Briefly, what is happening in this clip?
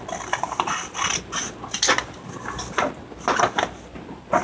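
Scissors cutting folded paper.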